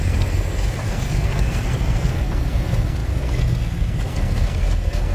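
Truck engine and road noise heard from inside the cab while driving, a loud, steady low rumble.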